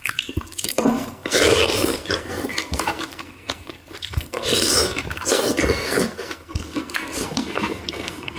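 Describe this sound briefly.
Several people eating chicken soup close to the microphones: wet slurping of broth and chewing, in irregular bursts.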